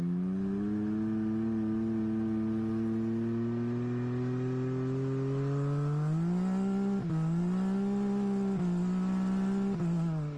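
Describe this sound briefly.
Side-by-side UTV engine heard from on board while driving.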